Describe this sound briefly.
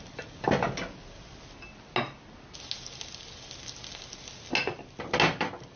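Metal clanks and clatters of a hinged cast-metal Mickey-shaped pancake iron being opened, closed and handled on a gas hob.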